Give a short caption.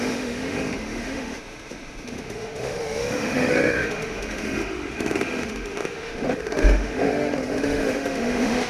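Off-road dirt bike engine running and revving up and down as it is ridden, its pitch rising and falling with the throttle.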